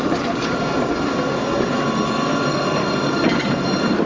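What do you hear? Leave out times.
Alstom TFS tram running on its rails.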